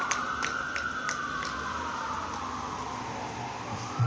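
Emergency vehicle siren wailing: a slow rise over the first second, a long fall over the next two or three, then a rise again near the end. A few sharp clicks sound in the first two seconds, and a short low thump comes near the end.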